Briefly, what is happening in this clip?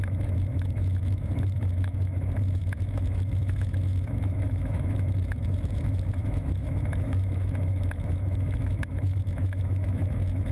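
Steady, loud low rumble of a bicycle rolling over wet pavement, picked up through the seat post by a mounted GoPro Hero 2, with frequent faint ticks.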